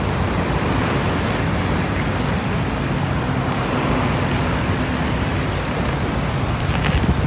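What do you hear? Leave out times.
Footsteps crunching over a beach thickly strewn with small shells, over a steady hiss of wind on the microphone.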